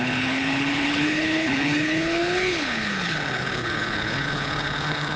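Two small two-stroke nitro RC truck engines running. One revs up with a steadily rising pitch for nearly three seconds, then falls back to idle, while the other idles steadily underneath.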